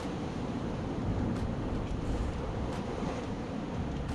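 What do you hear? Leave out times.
Wind buffeting the microphone over the steady wash of sea surf on coastal rocks.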